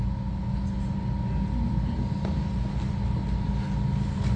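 Low, steady background rumble with a faint even hum: the hall's room tone.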